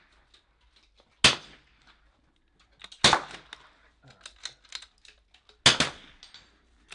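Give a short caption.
Several .22 LR rimfire bolt-action rifles firing single shots at irregular intervals, about a dozen sharp cracks with short echoing tails, and fainter clicks between shots.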